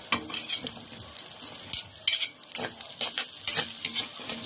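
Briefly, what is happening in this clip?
Garlic and ginger sautéing in hot oil in a pan: a steady sizzle, with irregular scrapes and knocks of a spatula against the pan as sliced carrot, bell pepper and onion are stirred in.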